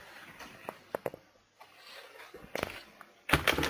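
Hot water poured from an electric kettle into a stainless steel stockpot of sugar syrup, with a spoon stirring and clicking sharply against the pot several times.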